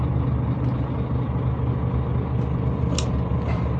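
Scania P360 truck's diesel engine running steadily, heard from inside the cab, with a single short click about three seconds in.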